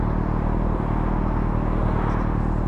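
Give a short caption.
A motorcycle engine idling steadily, with the rush of traffic passing on a busy road.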